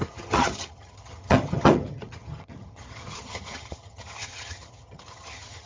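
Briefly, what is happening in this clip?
Kitchen handling: a few knocks of a knife and plate.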